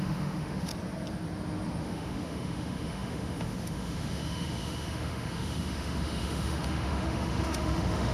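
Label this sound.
vehicle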